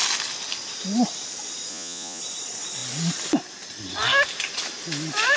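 A man's short, low grunts and groans of effort as he climbs a tree trunk, several rising sharply in pitch near the end. One sharp knock comes about halfway through.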